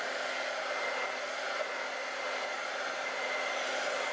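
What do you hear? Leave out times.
Handheld hair dryer switched on and running steadily, blowing air with a constant motor hum and a faint whine, drying wet acrylic paint.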